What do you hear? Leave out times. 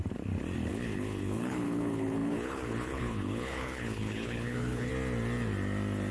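Kawasaki dirt bike on a snowbike track conversion, its engine running hard under throttle as it climbs through snow. The engine note rises and falls with the throttle.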